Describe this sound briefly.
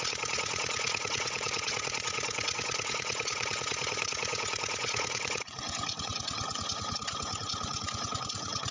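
Old stationary diesel engine running steadily under load, driving a water pump through a long flat belt, with an even, fast beat.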